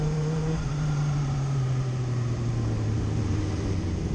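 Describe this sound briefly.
Kawasaki sportbike's inline-four engine heard on board while riding at moderate speed.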